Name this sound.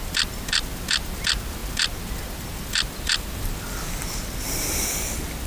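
camera shutter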